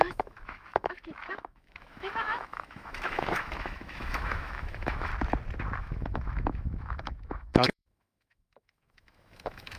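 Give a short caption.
Footsteps on snow, heard as a run of short clicks over a low rumble on the microphone, with brief murmured voices.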